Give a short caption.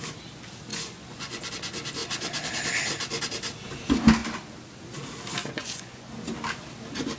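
Coloured pencil scratching rapidly back and forth on paper as an area is shaded in, with a few short pauses between strokes.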